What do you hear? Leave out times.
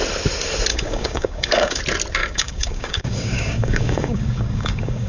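Scattered clicks and rustling as a freshly landed garfish is handled on the fishing line.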